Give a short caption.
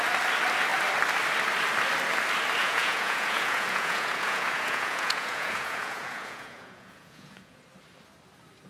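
Audience applauding with cheers and whoops.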